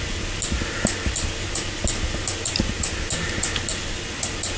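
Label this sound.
computer mouse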